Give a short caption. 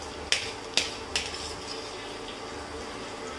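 A metal spoon clinking and scraping on a stainless-steel plate while chopped onions are scooped off it.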